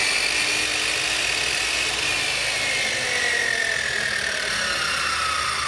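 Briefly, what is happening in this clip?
Panda abrasive chop saw's brushed motor running with no load, its cut-off disc spinning freely during a test run to check for wobble.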